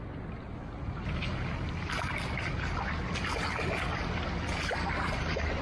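Boots splashing through shallow floodwater, one splash after another, starting about half a second in.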